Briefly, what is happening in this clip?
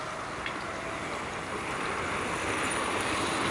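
A vehicle passing by.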